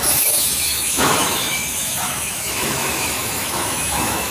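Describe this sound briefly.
Construction-site work noise: tools scraping and sawing, with a few knocks.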